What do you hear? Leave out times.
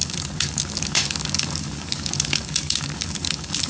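Wood fire in a fireplace crackling: irregular sharp pops and snaps from the burning logs over a faint low steady hum.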